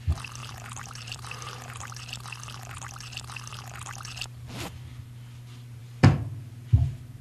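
A stream of liquid pouring and trickling for about four seconds: the urine sample being passed. It is followed by a few knocks, the loudest near the end, over a steady low hum.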